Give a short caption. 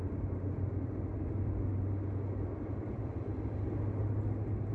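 An old car driving on a rough road: a steady low engine drone with road rumble.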